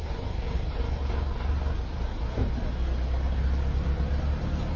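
Steady low rumble of outdoor street background noise, with a faint steady hum above it.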